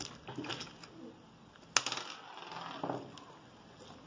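Large mass of stiff, mixed old slime being squeezed and kneaded by hand: soft squishing with small clicking pops, and one sharper pop about one and a half seconds in.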